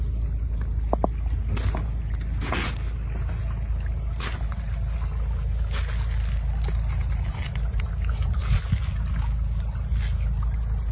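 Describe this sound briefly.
Shallow river water trickling over gravel, with irregular footsteps crunching and squelching on wet stones over a low steady rumble.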